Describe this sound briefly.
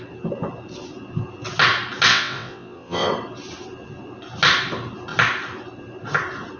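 Knife slicing through a crisp apple.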